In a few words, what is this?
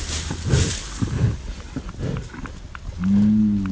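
cow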